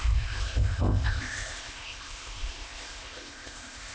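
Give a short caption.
Sugar syrup boiling in a saucepan, a faint steady hiss as the melted sugar cooks toward caramel.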